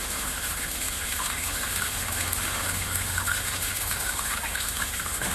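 Small homemade tabletop fountain running: water from a small electric pump spraying and trickling onto stones and into a shallow plastic tub, faint and steady, with a low steady hum beneath.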